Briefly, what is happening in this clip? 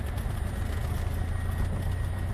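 Single-engine light aircraft's engine and propeller running at low power, heard from inside the cockpit as it taxis: a steady low drone.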